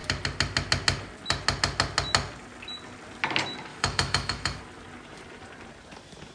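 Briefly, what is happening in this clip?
A spoon knocking and scraping against a stainless-steel frying pan as a thick bolognese sauce is stirred briskly.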